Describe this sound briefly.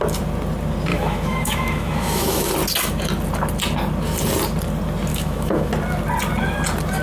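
Close-miked eating: chewing, lip smacking and fingers picking at boiled pork and rice, with many sharp wet clicks and a few louder bursts over a steady low hum.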